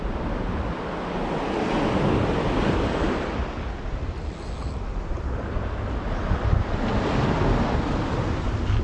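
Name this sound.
ocean waves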